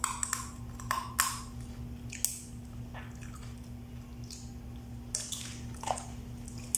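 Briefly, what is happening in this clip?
Scattered small cracks, clicks and crunches of cooked blue swimmer crab shell being broken and picked apart by hand, with chewing, over a steady low hum.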